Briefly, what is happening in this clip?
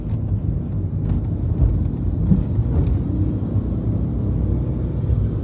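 Car driving, heard from inside.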